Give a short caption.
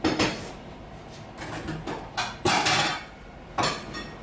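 Dishes and pots being handled on a kitchen bench: a series of knocks and clatters.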